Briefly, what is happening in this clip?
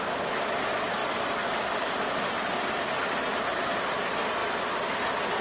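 Four-row rice combine harvester running under load as it cuts and threshes a rice crop: a loud, steady machine noise with a faint constant whine.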